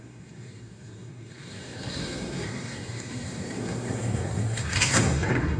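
uPVC sliding door shutter rolling along its track, the rumble swelling over a few seconds, then a short knock about four and a half seconds in as the sash meets the frame.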